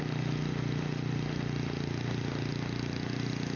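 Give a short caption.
1970 Sears Craftsman 8-horsepower two-stage snowblower engine running steadily at high throttle while the machine is pushed through deep snow.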